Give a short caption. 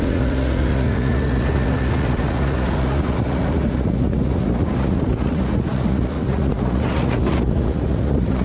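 Motorcycle engine running under way, with wind rushing over the microphone.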